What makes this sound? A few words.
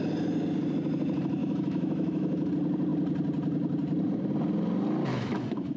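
car engine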